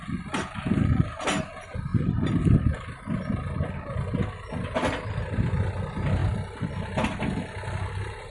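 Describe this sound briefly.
Mahindra tractor's diesel engine running as it hauls a trolley loaded with mud at low speed, with a few sharp knocks along the way.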